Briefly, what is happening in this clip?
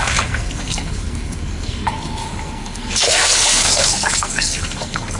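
Water dripping and splashing as a metal bathhouse bowl is dipped into a marble basin and poured over the body.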